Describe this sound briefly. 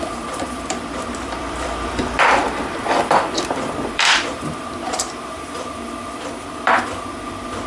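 Steel clanks and knocks of a bearing puller being fitted onto a differential crown wheel and steel parts being handled on a workbench: about five sharp metallic knocks at irregular intervals.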